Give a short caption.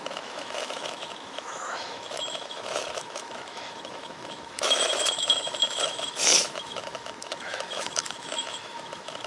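A road bike ridden over asphalt, rattling and clicking over the road surface.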